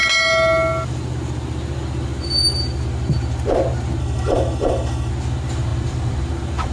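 A click and then a short bell-like chime that rings for under a second and fades. After it come a brief high beep and a few separate soft clicks or taps, all over a steady low hum.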